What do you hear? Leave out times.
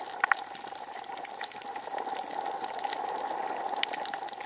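Underwater reef ambience picked up through a camera housing: a steady, muffled rushing that swells and fades slowly, sprinkled with many sharp, irregular clicks, the crackling of snapping shrimp.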